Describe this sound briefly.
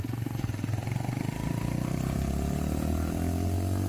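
Mutt Akita 125's single-cylinder engine running through a slash cut exhaust freshly repacked with glass fibre packing, revved up and down several times.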